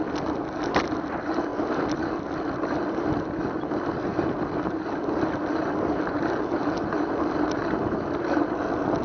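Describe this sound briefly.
Steady rushing road and wind noise on a bicycle-mounted camera's microphone as the bike rolls along a paved street, with a steady low hum and a few sharp clicks.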